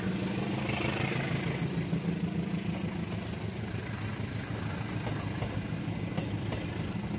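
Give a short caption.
KAI diesel-electric locomotive departing with a passenger train, its engine running steadily as it pulls past close by.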